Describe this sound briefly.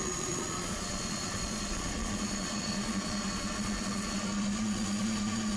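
Racerstar 2205 2300kv brushless drone motor spinning at low throttle on the bench, a steady whine that steps up slightly in pitch a couple of times.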